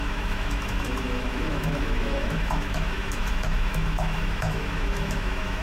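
Computer keyboard being typed: a series of irregular, separate keystroke clicks, over a steady low background hum.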